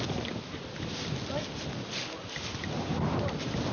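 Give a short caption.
Footsteps crunching and rustling through dry fallen leaves and brushy undergrowth.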